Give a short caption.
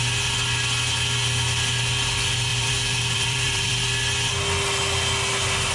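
Handheld electric circular saw running and cutting through a thick UHMW polyethylene plastic sheet.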